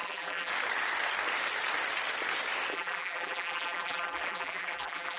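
Audience applauding, a dense clatter of many hands that dies down near the end.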